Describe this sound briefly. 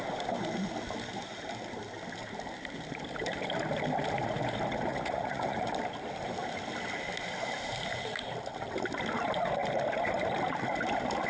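Scuba regulator breathing heard underwater.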